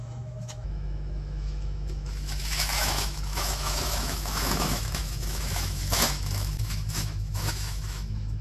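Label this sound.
plastic wrap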